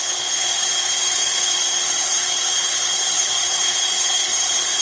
Sound effects > Objects / House appliances
Vacuum Cleaner 01
The Rode M5 microphone was placed 12 inches above a small handheld vacuum cleaner, which was turned on and allowed to run for about two minutes. Those sounds were captured using a Zoom H4N multitrack recorder; and soon thereafter normalized using Audacity.